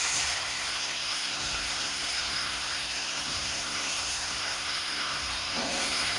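Steady, loud rushing hiss with an irregular low rumble underneath.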